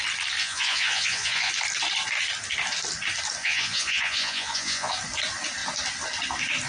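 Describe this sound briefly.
Hot oil sizzling steadily as breaded chicken cutlets deep-fry.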